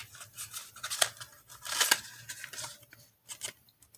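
Crinkling and clicking of plastic cosmetic packaging handled by hand: a single eyeshadow in a clear plastic case and pink pouch. A run of sharp crackles and clicks stops about three seconds in.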